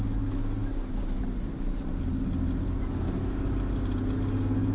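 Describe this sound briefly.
Toyota Land Cruiser's engine running steadily as the 4x4 drives: a loud, even low drone with no speech.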